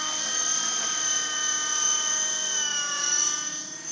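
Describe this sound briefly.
Align T-Rex 600N radio-controlled helicopter in flight, its nitro glow engine and rotor making a continuous high whine.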